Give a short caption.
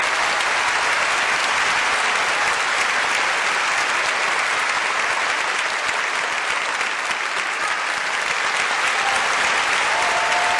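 Large theatre audience applauding.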